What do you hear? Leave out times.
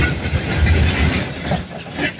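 Freight train wagons rolling past: steel wheels rumbling and clattering on the rails.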